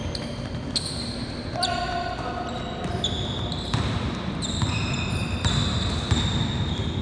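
Basketball game in a gym: a ball bouncing on the court and sneakers squeaking in short high chirps as players run and cut, in a large echoing hall with voices.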